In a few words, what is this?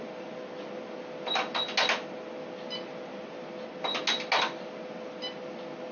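keyboard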